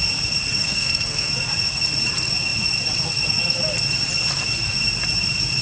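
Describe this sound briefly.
Steady high-pitched drone of insects, one unbroken tone with fainter higher overtones, over a low rumble.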